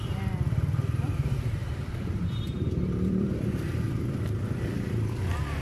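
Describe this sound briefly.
Vehicle engine running close by in slow city traffic, a dense low rumble with a rapid, even pulse.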